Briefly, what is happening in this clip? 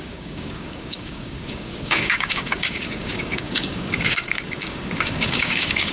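Sharp metallic clicks and clacks of a bench eyelet press setting small metal eyelets into a stiff Kydex sheath, among rustling and tapping as the plastic is handled.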